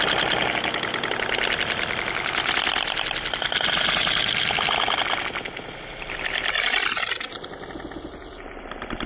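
Churning water and bubbles crackling and rattling against a submerged camera housing as the kayak goes through surf. The rattle fades about five and a half seconds in and grows louder again near the end.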